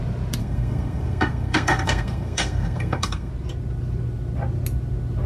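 Light clicks and taps from hands handling parts of a bicycle's rear chain drive, a quick cluster of them in the middle, with a few single clicks before and after, over a steady low hum.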